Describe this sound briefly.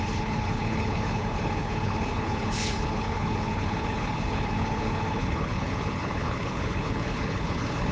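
Scania G 560 truck running while its JOAB L24A hooklift is worked, with a steady hydraulic whine that comes and goes in three stretches as the hook arm moves.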